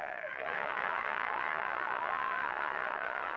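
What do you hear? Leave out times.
A paper bag blown up with a series of short puffs.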